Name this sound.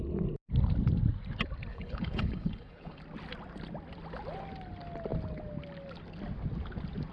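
water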